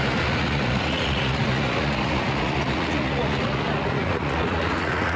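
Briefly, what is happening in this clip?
A vehicle engine running steadily at idle amid street noise, with scattered voices.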